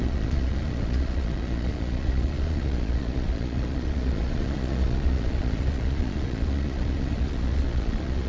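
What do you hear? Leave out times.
Steady cabin noise in the cockpit of a four-turbofan Boeing C-17 Globemaster III in flight.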